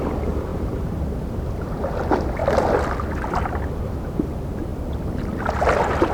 on the calm side of the peninsula
the city, the country & me: october 3, 2010
Middelhagen, Germany, 3 October 2010, 16:53